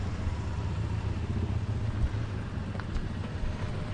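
A steady, low engine rumble with a fine even pulse, as from a vehicle running close by.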